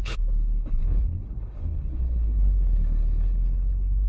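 Acura TL Type S's V6 engine and road noise heard from inside the cabin while driving: a heavy, steady low rumble with one short, sharp click about a third of a second in.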